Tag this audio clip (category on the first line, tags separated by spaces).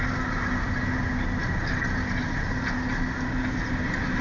Soundscapes > Nature
alice-holt-forest artistic-intervention nature phenological-recording data-to-sound sound-installation Dendrophone natural-soundscape raspberry-pi modified-soundscape soundscape weather-data field-recording